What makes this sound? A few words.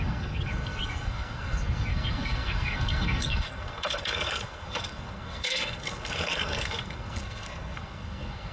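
fence wire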